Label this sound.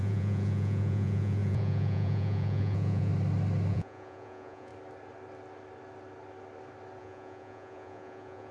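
microwave oven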